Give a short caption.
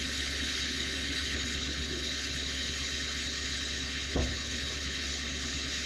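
Emissions-deleted Duramax LML 6.6-litre V8 turbodiesel idling at a distance while it warms up after a −34° cold start: a steady low hum under an even hiss.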